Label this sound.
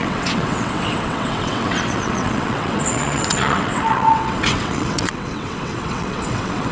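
hum and birds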